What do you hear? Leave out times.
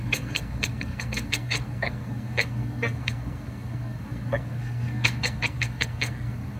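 Domestic tabby cat chattering at birds: short clicking chirps in irregular runs.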